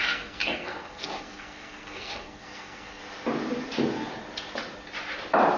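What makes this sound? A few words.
knocks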